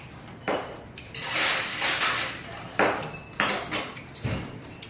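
Metal spoon and chopsticks clinking and scraping against a small metal pot of chicken soup while eating, with several sharp clinks.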